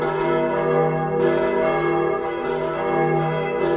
zionskirche, glocken
Zionskichplatz, Kirchenglocken, Sonntag Abend, 13.07.2008, 18:00
Reflexionen des Läutwerks an den gegenüberliegenden Häuserwänden.
13 July 2008, 18:00